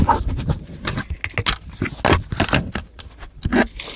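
Handling noise from a phone being moved about: a rapid, irregular run of clicks, knocks and rustles.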